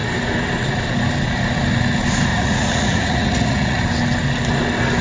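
A Harbor Freight electric motor on a Shopmaster lathe-mill, running with a steady electrical hum and a constant low tone.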